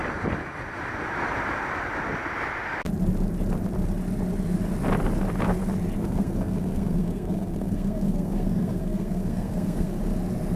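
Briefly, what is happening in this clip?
Wind rushing over a bike-mounted camera's microphone while riding.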